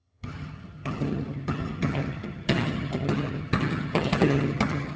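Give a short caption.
Basketball being dribbled on a hardwood gym floor, a run of sharp, irregularly spaced bounces, each trailing off in the gym's echo.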